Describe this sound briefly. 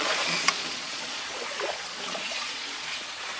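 Canoe paddling: water trickling and splashing off the paddle.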